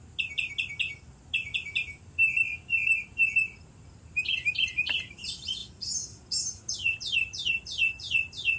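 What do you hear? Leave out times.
Birds singing: a long series of varied chirps and rapid trills, one short phrase after another with brief gaps.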